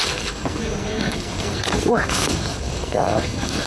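Handling noise from a moving phone: rubbing and a few sharp knocks, with a short indistinct voice about two seconds in.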